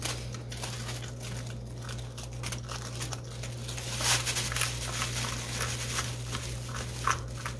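A grapefruit spoon scraping the seeds and stringy pulp out of a halved raw butternut squash, an irregular run of short scrapes and crunches. Seeds drop onto a crinkling plastic bag.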